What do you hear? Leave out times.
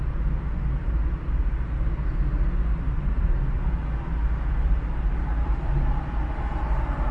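Steady low rumble of a car driving through city traffic, engine and tyre noise without break.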